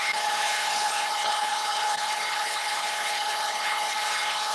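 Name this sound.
workshop noise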